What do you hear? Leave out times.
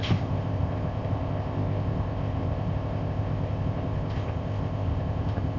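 Cabin sound aboard a 2011 NABI 40-SFW transit bus.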